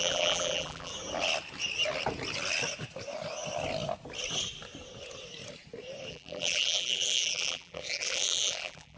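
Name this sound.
warthog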